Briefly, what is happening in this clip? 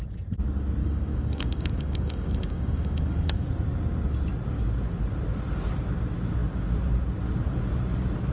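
Car engine and road rumble heard from inside the cabin of a Mercedes while driving.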